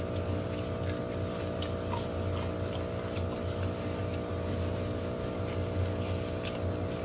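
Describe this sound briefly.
A steady mechanical hum made of several even tones, with faint clicks and rustling from gloved hands picking at rice.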